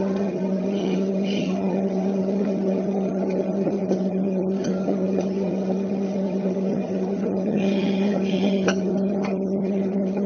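A whiteboard being wiped with a cloth and then written on with a marker: faint scratching strokes and a few light taps, over a steady low hum.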